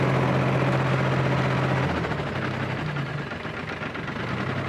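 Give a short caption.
Farm tractor's diesel engine running steadily.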